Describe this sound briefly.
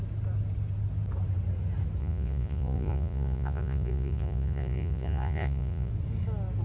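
Steady low engine and road rumble inside a moving bus, with passengers' voices in the background.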